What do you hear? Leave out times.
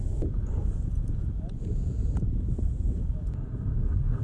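A steady low rumble, with scattered clicks and rubbing from a GoPro camera and its clamp mount being handled close to the microphone.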